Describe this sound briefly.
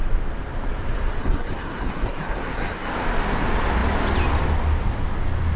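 Street traffic: one vehicle passes close by.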